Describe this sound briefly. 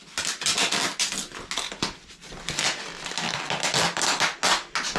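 Duct tape being pulled off its roll in a quick series of rasping pulls and wrapped around foam pipe insulation.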